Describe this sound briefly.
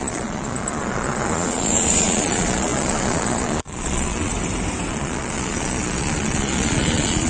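Road traffic going past.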